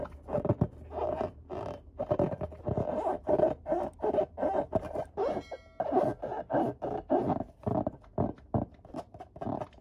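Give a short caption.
Hands rubbing and squeezing filled latex balloons, the rubber squeaking and scraping in quick repeated strokes.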